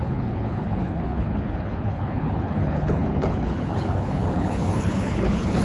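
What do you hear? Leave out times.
Steady city street traffic noise: passing vehicles' engines and tyres.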